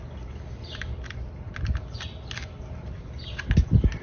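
The hard plastic shell of a Zhu Zhu Pet toy being handled and pressed together around its wiring: scattered small clicks and short plastic scrapes, with two dull thumps just before the end.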